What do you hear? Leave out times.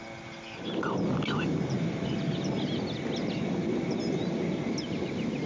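Outdoor ambience with faint short bird chirps throughout, over a steady low hum.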